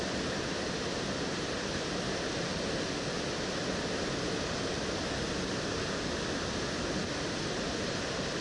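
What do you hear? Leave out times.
River rapids rushing over boulders: a steady, loud rush of water.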